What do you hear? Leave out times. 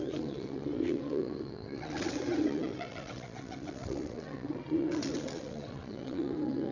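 Domestic pigeons cooing.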